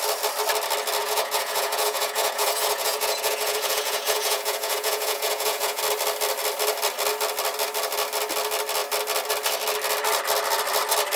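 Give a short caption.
Drill press spinning a fiber sanding disc against a rusty steel carpenter's square, grinding off the rust.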